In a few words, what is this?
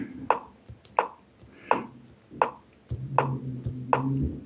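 chess app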